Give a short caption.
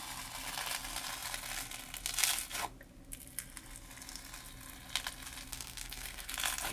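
Clear bubbly slime being pressed, squeezed and swept by hand, its many small air bubbles crackling and popping with a crunchy, crispy sound. It comes in several stretches separated by brief silences.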